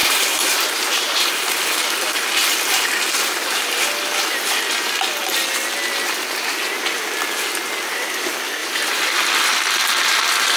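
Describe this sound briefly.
Steady rain falling, a dense even hiss.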